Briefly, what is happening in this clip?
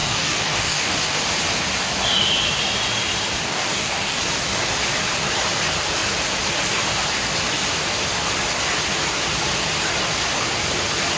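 Steady rushing noise, like rain or running water.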